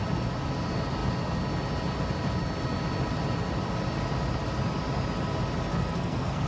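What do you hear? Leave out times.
Helicopter heard from on board: a steady, loud rotor and engine din, heaviest in the low end.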